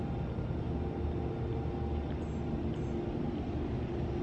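Steady low mechanical rumble with a faint even hum, running without change.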